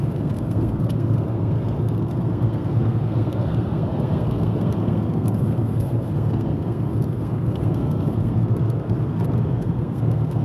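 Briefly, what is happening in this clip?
Inside a car's cabin at motorway speed on a wet road: a steady low rumble of tyre and engine noise.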